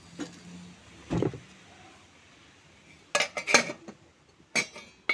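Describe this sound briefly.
Stainless steel pots and lids clattering as they are handled and covered.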